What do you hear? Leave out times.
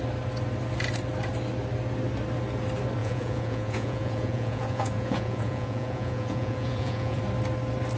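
Steady low mechanical hum with a thin constant tone, and a few light clicks and taps from hands handling parts in an engine bay.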